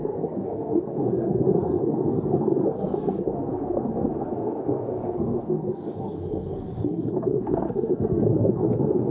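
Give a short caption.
Scuba diver's regulator breathing heard through an underwater camera housing: a steady, muffled bubbling rumble of exhaled air.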